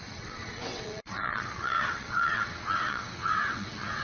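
A bird calling in a quick series of repeated calls, about two to three a second, starting a little over a second in after a brief break in the audio.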